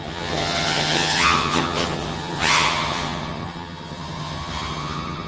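FPV quadcopter's motors and propellers whining in flight, the pitch wavering, jumping up sharply twice and then climbing slowly near the end.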